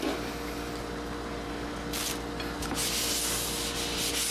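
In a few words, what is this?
water tap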